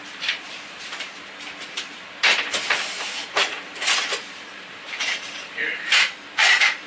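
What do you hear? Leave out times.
Metal pots, pans and kitchen utensils clattering and clanking in a series of separate knocks as they are handled in a kitchen cabinet.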